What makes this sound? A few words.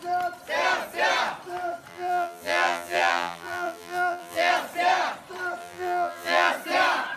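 crowd chanting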